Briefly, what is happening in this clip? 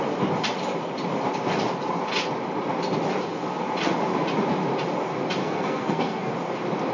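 JR Kyushu 303 series electric train heard from inside a motor car.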